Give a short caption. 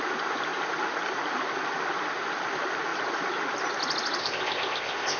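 Steady rush of flowing water.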